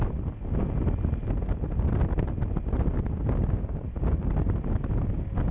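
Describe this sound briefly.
Wind buffeting the microphone of a camera on a moving motorcycle, mixed with the running of the Yamaha Super Tenere XT1200ES's parallel-twin engine.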